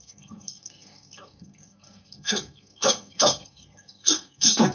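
A person's voice in several short, breathy bursts, starting about halfway in.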